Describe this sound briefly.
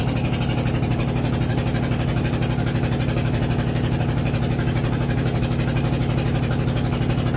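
A boat's engine running at a steady speed: one constant low drone with a steady hum that never changes.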